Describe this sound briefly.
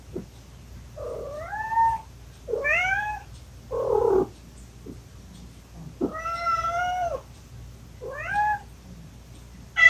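Domestic cat meowing repeatedly.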